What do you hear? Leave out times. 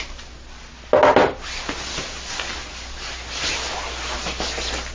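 Thumps and knocks of people moving about in a small room.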